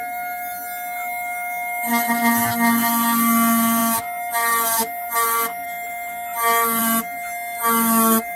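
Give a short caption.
Handheld rotary tool with a fine engraving bit cutting decorative lines into a steel hammer head: a steady motor whine, with scratchy hissing bursts each time the bit bites the metal.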